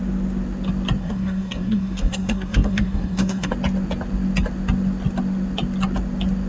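Computer keyboard being typed on: irregular runs of quick key clicks, over a steady low hum.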